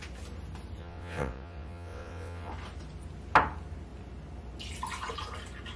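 Two knocks on the kitchen counter, the second louder, then hot water poured from a white kettle into a glass, starting about five seconds in.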